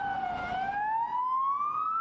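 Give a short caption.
Ambulance siren wailing.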